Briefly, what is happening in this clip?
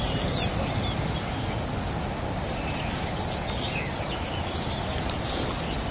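Small birds chirping now and then over a steady low background rumble.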